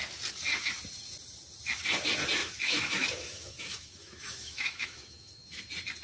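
Bursts of high-pitched, rapidly pulsed chattering calls from African wild dogs and a spotted hyena contesting a downed impala, the longest burst lasting about a second and a half.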